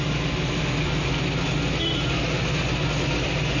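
Steady low hum with a faint hiss underneath, the background noise of the room, and a brief faint high tone about halfway through.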